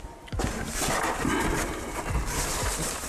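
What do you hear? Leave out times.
Handling noise from the Honda ADV 150 scooter's plastic windscreen being fitted.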